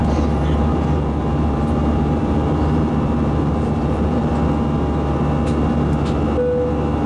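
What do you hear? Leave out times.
Steady cabin noise of an Airbus A320-214 in flight, heard inside the cabin by the wing: an even rush of air and the drone of its CFM56-5B engines, with a few steady whining tones.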